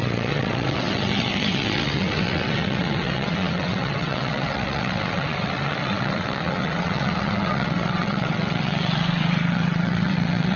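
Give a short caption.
Road traffic: vehicle engines, including a bus, running at a standstill, a steady low rumble with street noise.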